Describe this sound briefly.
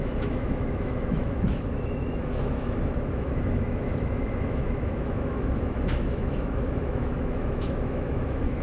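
Interior running noise of a Taiwan Railway DMU2900/3000 diesel multiple unit coach: a steady low rumble with scattered clicks from the wheels over rail joints.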